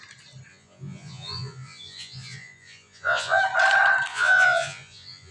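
A rooster crows once, about three seconds in, a loud call lasting about a second and a half. Around it, faint rustling and snipping of a plastic wrapper being cut with scissors.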